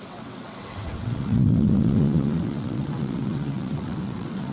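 Thunder rumbling over steady rain: the low rumble swells about a second in, peaks, then slowly dies away while the rain hiss carries on.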